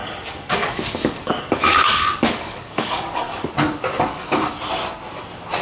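A large sheet-metal panel being handled against a bead roller: irregular knocks and rattles of thin metal, with one louder ringing clang about one and a half seconds in.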